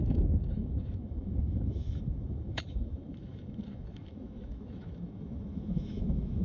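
Low rolling rumble of thunder, strongest at first, dying down and building again near the end, with two sharp knocks, one about two and a half seconds in and one near the end.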